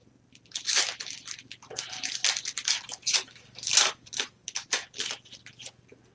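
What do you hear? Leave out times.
A hockey card pack wrapper being torn open and crinkled by hand.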